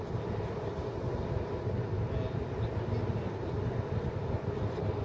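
Steady road noise heard inside a moving car: a low rumble with a hiss of tyres running on wet highway pavement.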